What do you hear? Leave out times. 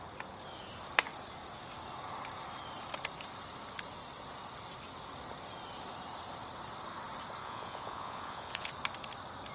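Woodpecker knocking on a tree branch: scattered single knocks.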